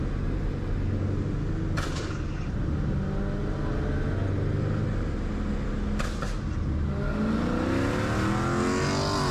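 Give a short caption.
Supercharged Corvette LS V8 running steadily at low revs.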